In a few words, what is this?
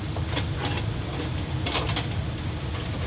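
metal bracket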